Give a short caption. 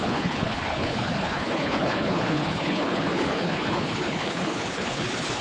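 Water rushing steadily down a small waterfall through a narrow rock gorge.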